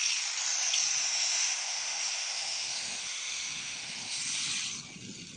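Steady high hiss that drops away about four and a half seconds in.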